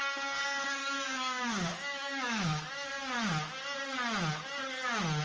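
Circular saw running and cutting through vinyl flooring and underlayment, its motor whine dipping in pitch about once a second as the blade is pushed into the cut and eased off.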